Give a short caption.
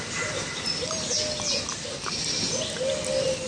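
Woodland birdsong: a low call repeated over and over.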